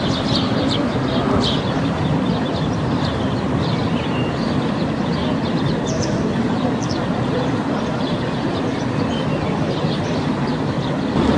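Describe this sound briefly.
Steady rush of a shallow river running over stones.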